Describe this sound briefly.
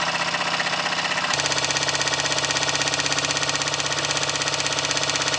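A small 90° V-configuration Stirling hot-air engine (GT03, glass cylinders, Plexiglas flywheel, plastic crank and connecting rod) is started by a hand turn of the flywheel.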